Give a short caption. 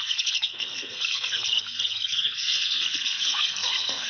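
Many budgerigars chattering and chirping together in a steady, continuous chorus.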